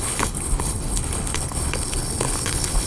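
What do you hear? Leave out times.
Crunchy gym chalk blocks being squeezed and crumbled by hand: irregular dry crunches and crackles.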